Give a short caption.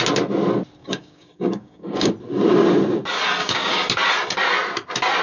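Small magnetic balls clicking together in quick rattling runs as strips of them snap onto one another, alternating with stretches of gritty rubbing as the strips are slid across the tabletop.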